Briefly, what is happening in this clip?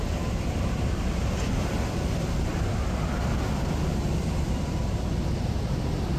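Road traffic with a Canada Line SkyTrain passing on the elevated concrete guideway.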